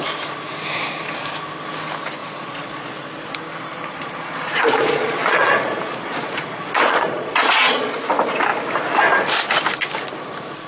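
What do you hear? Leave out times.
Hard objects clinking and clattering in several short bursts over a steady low hum.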